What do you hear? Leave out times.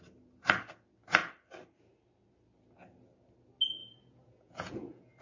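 A sharp green-bladed kitchen knife chopping carrots into small dice on a cutting board: quick, uneven runs of sharp knocks with short pauses between them.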